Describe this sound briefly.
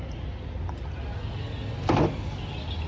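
Roadside street background.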